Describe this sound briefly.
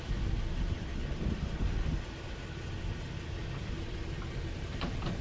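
Low wind rumble on the microphone.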